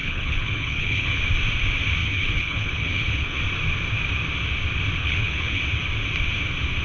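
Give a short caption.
Mountain bike ridden fast over grass and a dirt track, heard from a helmet-mounted camera: wind buffeting the microphone and a steady rushing whir of the tyres.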